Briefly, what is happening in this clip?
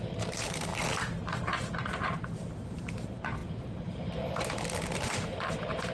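A deck of tarot cards being shuffled and handled.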